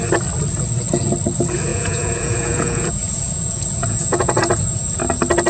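Outdoor ambience with a steady high-pitched insect drone, a few soft clicks, and two short bursts of rapid clicking or chattering in the second half.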